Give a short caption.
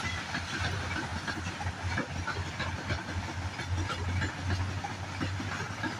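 Diesel-hauled freight train of covered wagons rolling past, a steady rumble and hiss with the wheels clicking over the rail joints.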